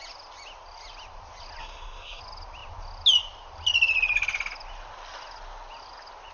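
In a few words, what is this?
bird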